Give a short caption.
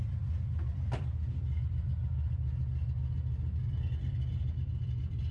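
1964 Chevrolet Chevelle's 350 small-block V8 idling steadily, a low even rumble through its headers and new dual exhaust with Flowmaster-style mufflers.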